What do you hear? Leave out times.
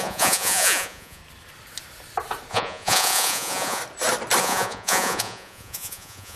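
Cordless impact wrench with an 18 mm socket on a long extension, hammering out the driver's-side frame-rail bolts in several bursts with short pauses between.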